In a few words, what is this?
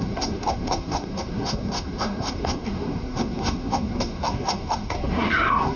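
pencil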